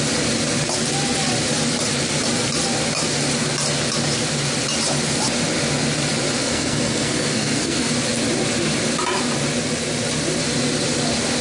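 Chopped tomatoes and onions frying in a stainless-steel kadai, sizzling steadily, with scattered light clinks and scrapes of the serving plate and utensil against the pan and one sharper clink about nine seconds in.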